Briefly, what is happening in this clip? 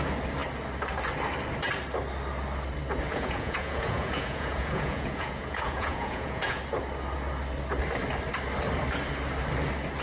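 Jeshdrill Z3XL dowel drilling and insertion machine running: a steady low hum under continuous mechanical clatter.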